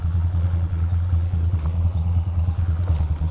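Ducati Monster 620's air-cooled V-twin engine idling and lugging at walking pace while the bike is eased into a parking spot, a steady low pulsing throb.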